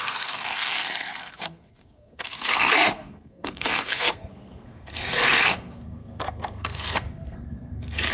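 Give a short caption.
Steel trowel scraping across wet concrete as it is smoothed: about five separate strokes with short pauses between.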